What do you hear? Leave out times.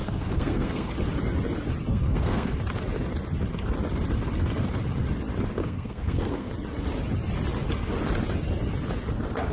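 Mountain bike descending a rooty dirt trail at speed: wind buffeting the helmet- or bar-mounted camera microphone over the rumble of knobby tyres on dirt. Scattered knocks and rattles come from the bike hitting roots and bumps.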